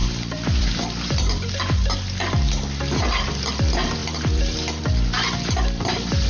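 Metal spatula scraping around a metal kadhai about twice a second, stirring chopped garlic and ginger frying in hot oil with a steady sizzle.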